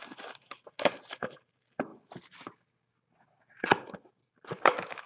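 Cardboard Playbook football card box being handled and opened: rustling and scraping of cardboard with a few sharp taps, in short spells with a pause about two and a half seconds in.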